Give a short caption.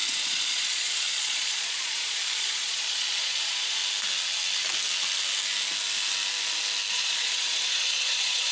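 K'nex ball machine running: its plastic gears and lift mechanism whir and ratchet steadily.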